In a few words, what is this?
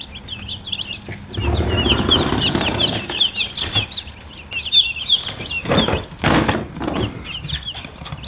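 chick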